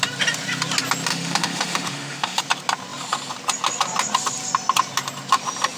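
Irregular clicks and taps of hard plastic wall-clock case parts knocking together as they are handled and fitted by hand, several a second.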